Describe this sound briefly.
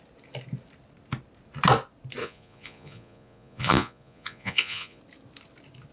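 Butter slime being poked, stretched and squeezed by hand, making sticky clicks and crackles.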